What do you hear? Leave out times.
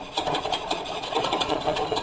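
Beef gravy being stirred briskly in a stainless steel saucepan.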